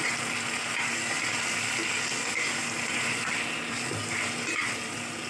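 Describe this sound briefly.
Onions, capsicum and green chillies sizzling in a non-stick kadai as a steel spatula stir-fries them.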